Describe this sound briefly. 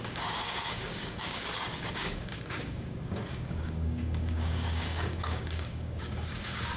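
Sandpaper on a small hand sanding block rubbed back and forth along the sawn edge of a mold piece, smoothing the angled cut.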